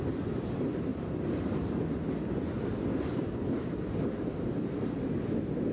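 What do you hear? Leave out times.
Freight cars of a manifest train, covered hoppers and centerbeam flatcars, rolling past on the near track: a steady rumble of steel wheels on rail with a run of clickety-clack wheel clicks.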